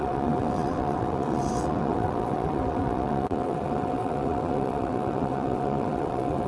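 Steady machine noise in a welding shop: a constant high whine over an even rushing hum, with no arc crackle. It dips briefly about three and a half seconds in and cuts out for a moment near the end.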